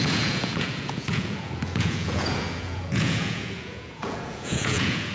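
Basketball dribbled on a hardwood gym floor, bouncing about once a second with echo in the large hall. A sharper, brighter hit comes about five seconds in.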